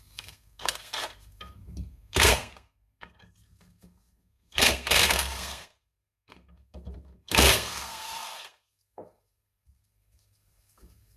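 DeWalt brushless cordless impact wrench with a socket, undoing the big-end cap fixings of a Triumph Trident T150V connecting rod on the crankshaft. It runs in three bursts, a short one and then two of about a second each, with light metal clicks of tool and socket before them.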